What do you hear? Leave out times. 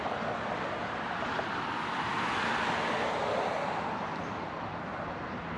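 Outdoor traffic noise.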